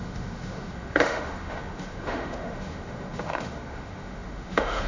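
Metal kitchen tongs clacking and scraping against a serving bowl as cooked hibiscus-flower filling is lifted onto tostadas: two sharper clacks, about a second in and near the end, with softer ones between, over a low steady hum.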